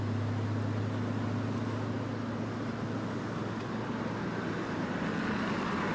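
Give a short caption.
Road traffic on the bridge's roadway beside the footpath: a steady rush of passing cars.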